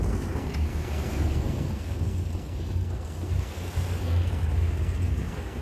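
Sportfishing boat's engines running with a steady low rumble, water churning and splashing at the stern, and wind buffeting the microphone.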